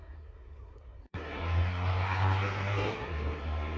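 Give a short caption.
A motor vehicle driving by.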